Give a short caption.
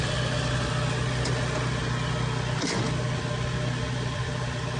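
Kubota DC70 combine harvester's diesel engine running steadily as the tracked machine drives along.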